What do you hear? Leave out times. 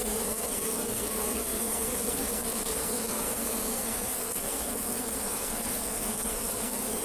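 A swarm of honey bees buzzing in a dense, steady hum over the opened log hive and its exposed comb, with a steady high hiss above it.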